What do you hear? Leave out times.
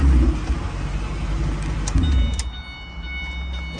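2005 Ford GT's supercharged V8 idling steadily with the engine bay open.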